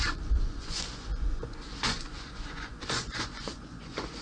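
A few short scrapes and taps, about one a second, as a small cardboard box is handled and shifted on a wooden table.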